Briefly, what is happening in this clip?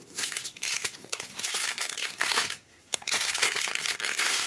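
Plastic blister and cardboard packaging of a new clutch friction plate set being torn open and crinkled by hand, in irregular crackly bursts.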